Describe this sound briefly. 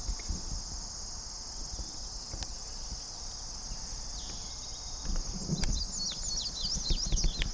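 Steady high-pitched insect chorus of a summer field.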